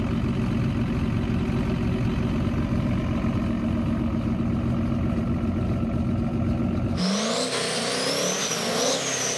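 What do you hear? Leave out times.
Cummins turbo-diesel in a Chevelle idling with a steady low rumble.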